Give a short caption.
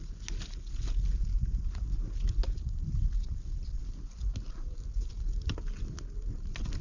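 Small wood fire in a cinder-block hearth.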